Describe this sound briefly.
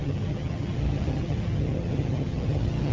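Sea surf washing against breakwater rocks, with wind buffeting the microphone as a constant low rumble.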